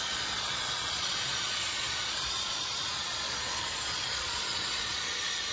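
Dyson hair dryer running steadily, an even rushing hiss of blown air aimed at a dog's coat.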